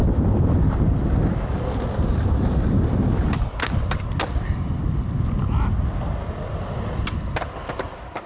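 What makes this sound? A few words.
skateboard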